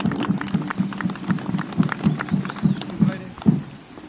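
A group of people applauding, with separate hand claps heard one by one; the applause thins out and dies away near the end.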